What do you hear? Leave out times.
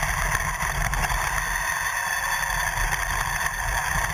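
Radio-controlled car running across rough grass, heard from a camera mounted on the car: steady motor and running noise over a low rumble.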